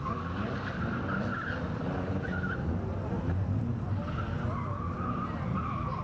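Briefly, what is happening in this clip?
BMW E46 Compact's engine revving up and down hard while its rear tyres squeal in repeated spells as the car slides sideways through the slalom cones.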